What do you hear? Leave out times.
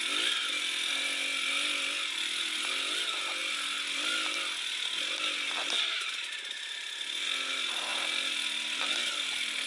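Enduro motorcycle engine revving, its pitch rising and falling again and again as the throttle is worked over rough ground.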